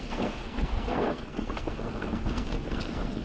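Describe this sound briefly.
Ibis Ripmo V2S mountain bike riding down a dirt downhill trail: a constant rush of tyre and wind noise, broken by frequent knocks and rattles as the bike goes over bumps.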